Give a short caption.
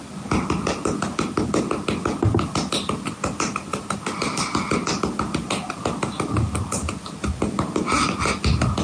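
Fingertips tapping quickly and lightly on a puffed-out cheek.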